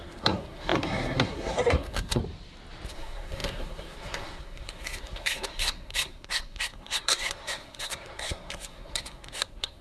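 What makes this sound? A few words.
file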